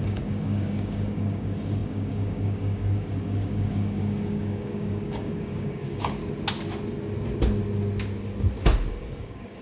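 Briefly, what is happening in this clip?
Kitchenette cupboard and fridge-freezer doors being opened and shut: scattered clicks and knocks.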